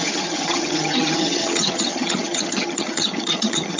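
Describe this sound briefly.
A spoon stirring and scraping a potato sabzi in a pan over the sizzle of hot oil, with frequent sharp clicks of the spoon against the pan. The clicking comes in two busy spells with a calmer stretch of sizzling between them.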